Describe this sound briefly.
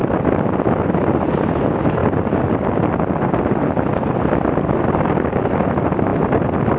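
Steady wind noise buffeting the microphone, over the rush of water and spray along the hull of a Farrier F-82R trimaran sailing at about 10 knots.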